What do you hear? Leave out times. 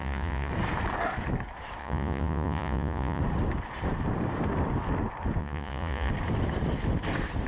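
Mountain bike ridden fast along a dirt trail.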